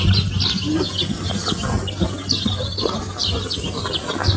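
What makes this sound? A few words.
birds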